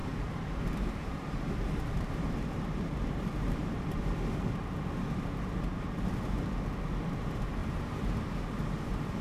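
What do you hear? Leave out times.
Steady road and engine noise of a car cruising at highway speed, heard from inside the cabin: a low, even rumble of tyres and wind that does not change.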